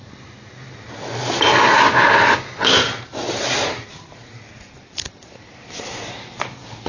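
Hands handling the open cardboard box and the metal-caged USB miner: rustling with two sharp knocks about a second and a half and three seconds in, then a few lighter clicks as the device is set down on the wooden floor.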